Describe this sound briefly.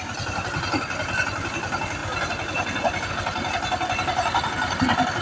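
Single-cylinder diesel engine of a 25 HP two-wheel power tiller running under load as its rotary tiller churns dry soil, with a fast, steady knocking beat.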